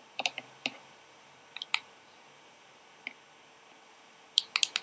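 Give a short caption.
Light, irregular clicks and taps against a thin plastic gummy-insect mold as gelatin solution is painted into its grooves.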